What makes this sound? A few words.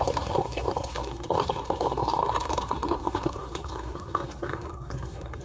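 liquid pouring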